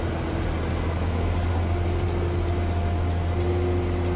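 Motor grader's diesel engine running steadily while the machine grades a dirt road, heard from inside the cab: an even low drone with faint whining tones above it.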